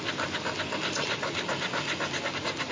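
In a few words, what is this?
scratch-off ticket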